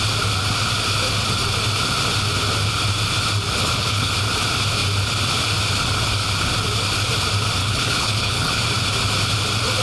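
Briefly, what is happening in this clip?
Car driving at steady speed on a paved road: a constant drone of tyre and road noise with a low engine hum, unchanging throughout.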